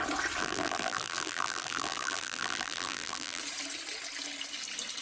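Toilet flushing: a rush of water, loudest for the first three seconds or so, then dying down to a quieter steady run.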